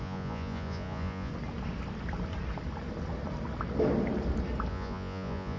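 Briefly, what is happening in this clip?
Hot oil sizzling and bubbling around a breaded embutido roll shallow-frying in a pan, with scattered small pops.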